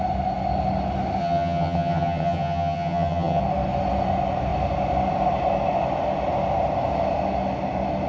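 Warsaw Metro train running through a tunnel, heard from inside the car: a steady rolling rumble with a constant mid-pitched drone and a lower steady hum.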